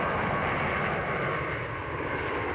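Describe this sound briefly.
Airbus A350's two Rolls-Royce Trent XWB turbofans at takeoff power as the jet takes off and climbs away.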